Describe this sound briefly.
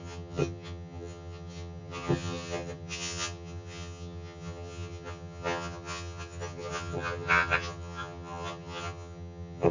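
Foil-wrapped trading-card packs rustling and crinkling as they are handled and sorted by hand, with cardboard boxes shifted on the table, over a steady low hum.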